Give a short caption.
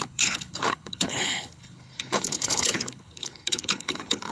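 Irregular metal clinks and rattles from the pedal car's roller chain and parts being handled during a chain repair.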